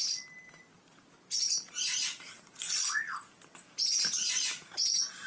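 African grey parrot chicks giving harsh, hissy begging calls, several short ones in a row, with two brief falling whistles mixed in, as they beg for food during hand-feeding.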